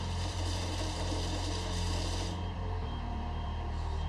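Bead-sorting machine running: its vibration motor hums steadily while the fuse beads make a rasping, rubbing rattle in the feeder. The rattle stops about two and a half seconds in, and the hum changes pitch slightly about a second later.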